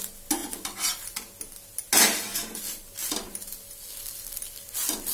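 Stainless steel spatula scraping and clinking against an iron tawa while a dosa is rolled up on it, with a faint sizzle underneath. The strokes come irregularly, the loudest about two seconds in.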